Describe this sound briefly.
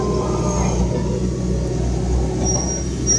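Hydraulic excavator diesel engines running with a steady low drone, with crowd voices over it.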